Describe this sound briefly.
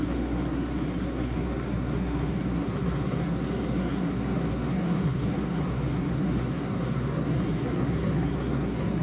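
Timber Harvester bandsaw mill's engine running steadily while the mill saws a white pine log.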